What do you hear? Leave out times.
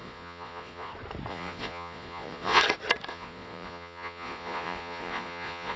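Several dogs running about and splashing into shallow river water: scattered pattering and splashes.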